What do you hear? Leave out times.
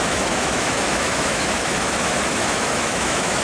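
Steady, loud rush of water falling down the walls of the 9/11 Memorial reflecting pool, a large man-made waterfall cascading into a square basin.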